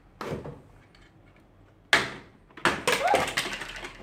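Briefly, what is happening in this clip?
Hard plastic toy pieces and toy cars clacking and knocking against a plastic VTech car-ramp track set: a few separate sharp knocks spread through.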